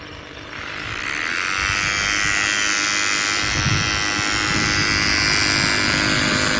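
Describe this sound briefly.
Small model-aircraft engine buzzing steadily as a radio-controlled model plane flies.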